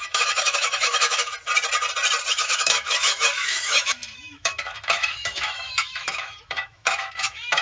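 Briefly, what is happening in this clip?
Hot oil sizzling and crackling in a stainless-steel pot as star anise is fried, with a metal ladle stirring and scraping against the pot in irregular strokes.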